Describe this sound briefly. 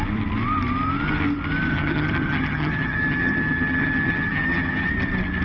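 Arctic Cat M7 snowmobile's two-stroke engine under way at speed.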